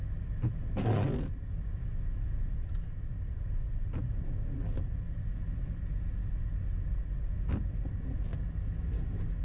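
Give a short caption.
Car driving on a snow-covered road, heard from inside: a steady low rumble of tyres and engine, with a few short knocks scattered through it.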